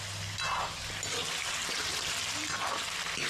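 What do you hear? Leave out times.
Chicken pieces sizzling steadily in hot oil in a wok.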